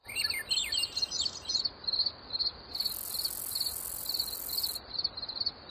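Birds and insects chirping, as in a nature-ambience recording: quick gliding bird calls in the first couple of seconds over a regular run of short high chirps, about two a second. A steady high buzz joins from about three to five seconds in.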